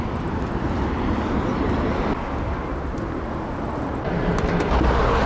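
Steady outdoor background noise, an even rushing hiss with no clear single source, growing louder with a low rumble about four and a half seconds in.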